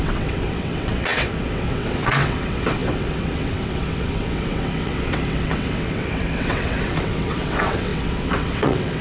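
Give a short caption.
Drafting tools, set squares and a ruler, set down on a drawing table.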